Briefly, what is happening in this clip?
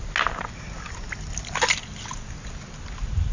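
Sharp clicks and taps of stones and brittle, charred sea urchin shells knocking together as grilled sea urchins are opened by hand.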